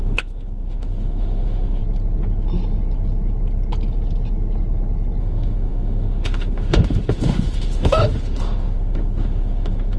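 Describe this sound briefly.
Steady low rumble inside a car's cabin.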